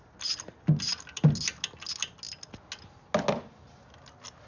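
Hand ratchet clicking in short strokes on a long extension and 5/8 spark plug socket as a spark plug is loosened in its well. The clicking stops after about three and a half seconds.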